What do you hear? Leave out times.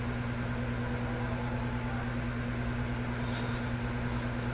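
Electric fan running in the room: a steady, even hum with a low drone.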